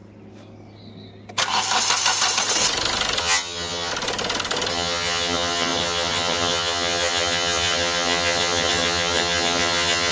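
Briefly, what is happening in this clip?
Hyundai i20 common-rail diesel engine, with a newly fitted fuel pressure regulator valve, being started.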